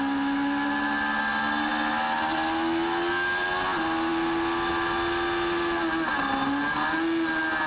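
Sport motorcycle's engine at high revs in third gear under hard acceleration, its note climbing through the middle. The note dips briefly about six seconds in, recovers, and starts to fall right at the end. A steady rush of wind noise runs underneath.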